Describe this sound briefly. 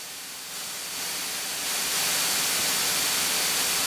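Steady cockpit noise of a Beechcraft A36 Bonanza in cruise: an even hiss with a faint high whine.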